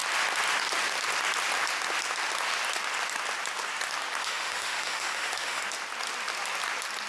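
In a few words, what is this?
audience applause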